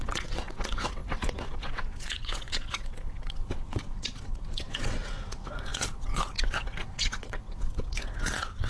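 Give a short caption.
Crayfish shell cracking and thin crayfish legs being bitten and chewed: a run of sharp, irregular crackles and crunches.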